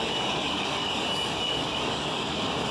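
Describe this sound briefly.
City transit buses and street traffic running: a steady wash of engine and road noise.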